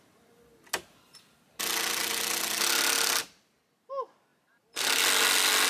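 Cordless drill running in two bursts, about a second and a half and then about a second long, as it bores and drives screws into a log roof beam overhead. There is a sharp click about half a second in.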